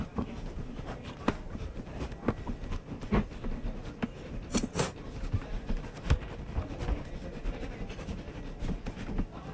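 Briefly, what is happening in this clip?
Gloved hands rolling and handling ropes of warm melon hard candy on a silicone-mat table: steady rubbing, with scattered sharp taps and clicks.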